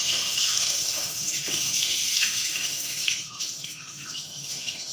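Tap water running into a kitchen sink and splashing over a pile of catfish as they are turned by hand, with a few small knocks. The flow sounds lighter after about three and a half seconds.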